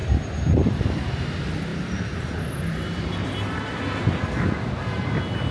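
City street traffic noise: the steady hum of cars and other vehicles running along the road.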